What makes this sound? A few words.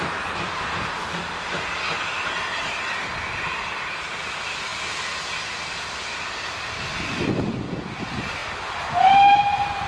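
steam locomotive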